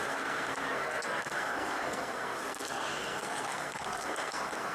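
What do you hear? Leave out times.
Soldering a tinned wire onto the lug of a guitar three-way switch with a soldering iron: a low, steady hiss with faint, scattered small clicks and ticks.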